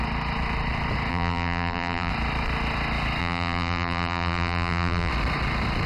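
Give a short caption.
The diesel engine of a vacuum slurry pump unit runs steadily while the pump is working, discharging water.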